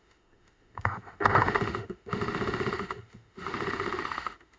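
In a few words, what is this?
airsoft gun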